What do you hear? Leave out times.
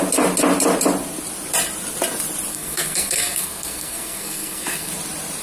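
Oil sizzling steadily in a steel frying pan, broken by clusters of metal clinks and scrapes from a spoon against the pan and plate as the fried needlefish are lifted out of the oil.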